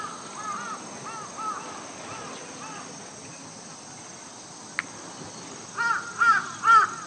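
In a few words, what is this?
crow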